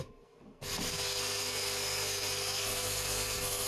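Hiblow HP80 linear diaphragm air pump being switched on: a few faint clicks, then, just under a second in, it starts suddenly into a steady hum with a hiss of air that runs on without change.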